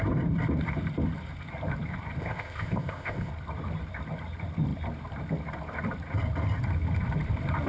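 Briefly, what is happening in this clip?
Wind rumbling on the microphone of a camera mounted on a two-person sailing dinghy under way, with water rushing along the hull.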